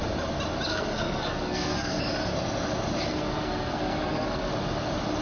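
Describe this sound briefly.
Tram idling and creeping forward on its rails, a steady electric hum over street noise.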